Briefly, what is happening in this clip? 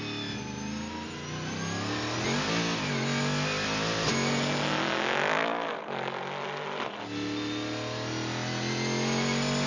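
Panoz Esperante GTR-1's 6-litre V8 race engine heard from inside the cockpit, pulling hard with its pitch climbing and breaking off at several quick upshifts.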